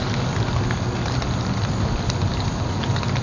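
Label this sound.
rain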